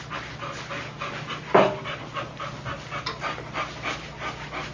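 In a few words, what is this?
dog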